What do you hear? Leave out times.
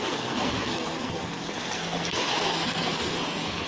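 Sea waves washing and surging against shoreline rocks, a steady rushing that swells and falls.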